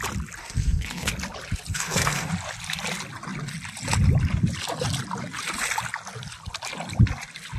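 Wind buffeting the microphone in irregular gusts over a hiss of moving water, with two brief sharp knocks near the end.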